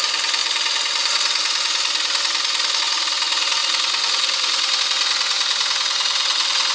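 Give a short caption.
Wood lathe running while a gouge cuts into a spinning ash bowl: a steady hiss of shavings coming off over the motor hum.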